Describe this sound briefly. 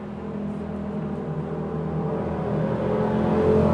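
Long, wordless human vocal tones, held one pitch after another and growing steadily louder.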